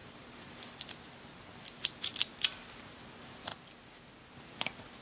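Light, sharp plastic clicks from a Beyblade Burst top's parts being twisted and pulled apart by hand: about a dozen irregular clicks, several in quick pairs.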